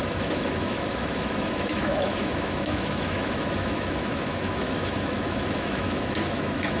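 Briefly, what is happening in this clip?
Tomato-based chicken stew simmering and sizzling in an open frying pan, a steady bubbling hiss with a faint high hum under it. A few sharp knocks break through.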